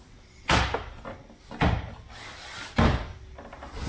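Three sharp knocks about a second apart, the last the loudest: a hand pressing and thumping a clip-in plastic trim piece into a BMW Mini's front bumper. The worn clip has little hold, so the part keeps popping back out.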